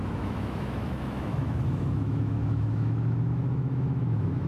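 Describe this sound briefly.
Motor vehicle engines running, with a steady low drone whose pitch shifts a few times, and several vehicles passing by on the road.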